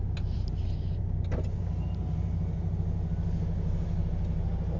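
Heavy truck's diesel engine idling, heard inside the cab as a steady low hum, with two short clicks in the first second and a half.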